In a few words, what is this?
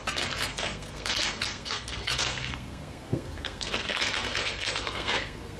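plastic bag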